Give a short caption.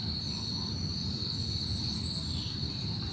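A faint, steady high-pitched whine over low background hiss.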